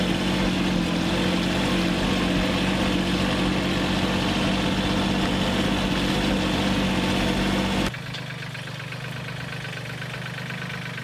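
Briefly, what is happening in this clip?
Compact tractor engine running steadily, loud and close from the driver's seat.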